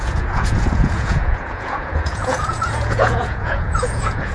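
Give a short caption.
A dog whimpering in a few short, high whines, eager at the nearby ducks and chickens.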